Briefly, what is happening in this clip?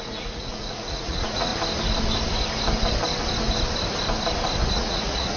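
Insect chirping in an even, rapid pulse at one high pitch.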